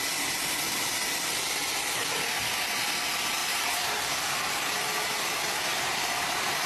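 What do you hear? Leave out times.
Wood-Mizer WM4500 band sawmill running between cuts: a steady hissing machine noise while its hydraulic log handlers turn and set the log.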